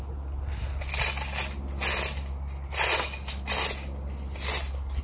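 Footsteps swishing through long grass and dead undergrowth, about five steps close to a second apart, over a steady low rumble.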